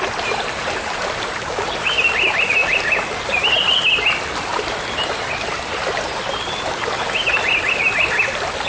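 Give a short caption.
Gulls calling in repeated clusters of short cries, several times, over the steady rush of a shallow stream.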